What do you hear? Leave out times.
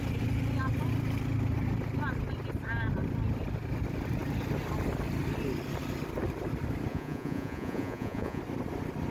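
Engine and road noise of a moving tuk-tuk, with wind on the microphone.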